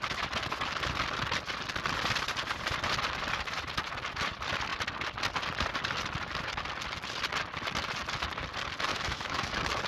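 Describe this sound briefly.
Gale-force storm wind buffeting the microphone: a loud, steady rushing noise that crackles with each gust.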